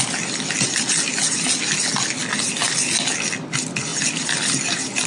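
A utensil stirring a thick mixture of melted butter, maple syrup and brown sugar in a bowl, with many small irregular clicks and scrapes against the bowl.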